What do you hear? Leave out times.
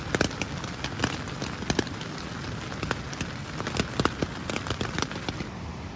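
Raindrops pattering on the nylon rain fly of an MSR backpacking tent, heard from inside: irregular sharp taps over a steady hiss of rain.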